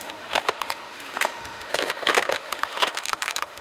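Hard plastic stackable tool boxes (Milwaukee PACKOUT and WIZ'A System Carry) being lifted and set onto one another, giving a run of sharp plastic clicks and knocks as they seat on the stacks.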